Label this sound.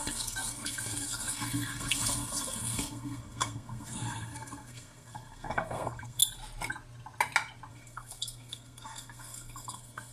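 kitchen sink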